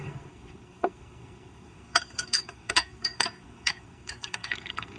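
Metal cutlery clinking against plates at a meal, with a single light clink about a second in and then a quick, irregular run of a dozen or so ringing clinks from about two seconds in.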